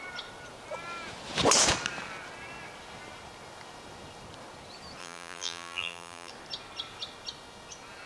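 A golf club striking the ball on a tee shot: one sharp crack about a second in. Birds chirp and twitter throughout, with a quick run of high chirps near the end.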